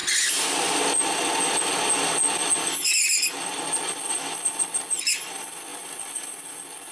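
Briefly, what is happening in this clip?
Serdi 100 seat-and-guide machine's spindle machining an exhaust valve guide bore in a cast iron Plymouth 318 poly-dome cylinder head: a steady cutting noise with a high-pitched squeal that eases off briefly a few times.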